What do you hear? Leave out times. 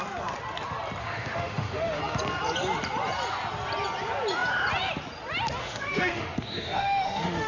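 Basketball bouncing on a hardwood gym floor during play, with spectators and players talking and calling out in a large gym.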